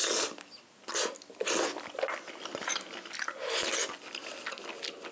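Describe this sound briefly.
Close-miked eating sounds of rabokki.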